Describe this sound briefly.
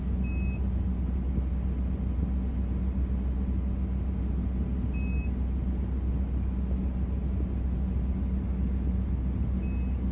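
Heavy drill rig's engine running steadily, heard from inside the operator's cab.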